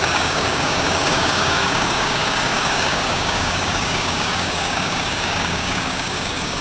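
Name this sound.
model train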